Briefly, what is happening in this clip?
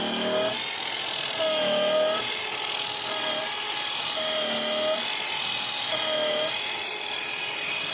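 Angle grinder running a DE-TERO KELO F 150 sanding drum over deck boards: a steady high motor whine with the grit's rasp on the wood. The pitch wavers as the drum is worked across the boards.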